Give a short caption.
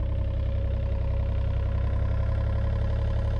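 John Deere 35G mini excavator's diesel engine running steadily.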